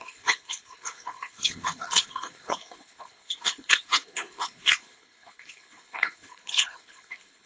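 Close-miked eating sounds of rajma and rice: wet chewing with irregular smacking clicks of the lips and tongue. There is a brief low hum about one and a half seconds in and a quieter lull past the middle.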